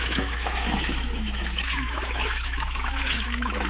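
Water pouring from a brass pot into an aluminium basin of snails, splashing as hands stir and wash the snails.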